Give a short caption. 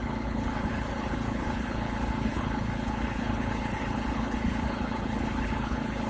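Corded drill spinning a rubber decal eraser wheel against a truck's painted side, running steadily with a constant whine and no change in speed.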